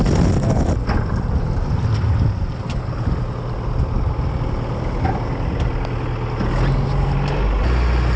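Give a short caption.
Rigid inflatable lifeboat's outboard engines running.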